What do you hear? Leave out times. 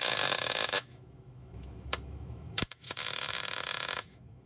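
MIG welder laying tack welds on a car sill panel.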